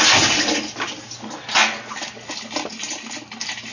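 Water rushing through the newly replaced washing-machine supply valve, cutting off under half a second in. Then light scattered clicks and knocks, one sharper knock about one and a half seconds in.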